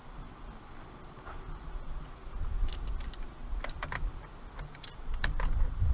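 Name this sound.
wrench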